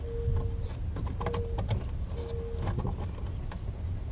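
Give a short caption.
Small scattered clicks and rattles of pliers and plastic-insulated crimp terminals being worked onto wires in a crowded wiring panel.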